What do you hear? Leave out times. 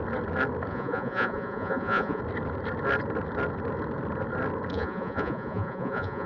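A vehicle on the move, running steadily with a constant hum, and many light clicks and rattles scattered throughout.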